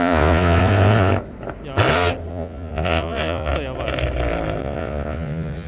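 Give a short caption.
Several high-performance car engines revving hard and accelerating away one after another, each rising in pitch through the gears with a drop at every shift.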